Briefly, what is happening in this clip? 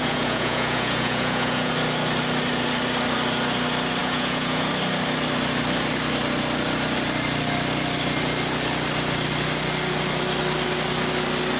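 Harbor Freight portable band sawmill running steadily, its gas engine driving the band blade through a reclaimed barn beam as the saw head is pushed along the track.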